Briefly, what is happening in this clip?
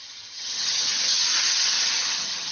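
Food sizzling steadily in a hot oiled pan, with scattered clicks and taps of a utensil against the pan.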